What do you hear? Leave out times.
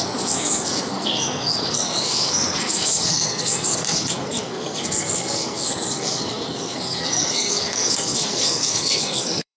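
Small garden birds chirping and twittering in many quick, high calls over a steady outdoor background hiss.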